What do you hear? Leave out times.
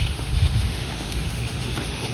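Water poured from a plastic bucket into a metal feeding bowl, a steady splashing trickle.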